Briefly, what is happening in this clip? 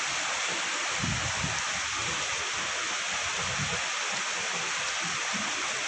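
Heavy rain pattering on pooled water over concrete.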